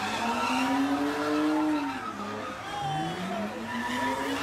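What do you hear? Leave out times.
A car doing donuts.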